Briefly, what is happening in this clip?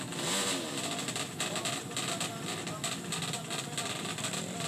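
Drag-racing motorcycle engine being revved over and over, its pitch rising and falling in quick waves.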